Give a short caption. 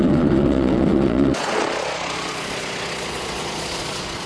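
Small gasoline engine running, heard in several clips cut together with abrupt changes in level.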